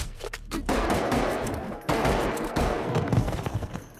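Gunfire in a film shootout: a few separate sharp shots in the first second, then a dense, rapid volley that runs on until near the end.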